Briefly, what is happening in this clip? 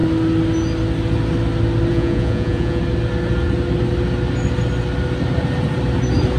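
Bus engine and transmission heard from inside the passenger saloon while driving.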